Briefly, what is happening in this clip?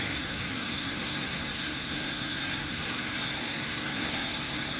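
P-51D Mustang's Packard Merlin V-12 engine running steadily in flight, heard from inside the cockpit with propeller and airflow noise mixed in.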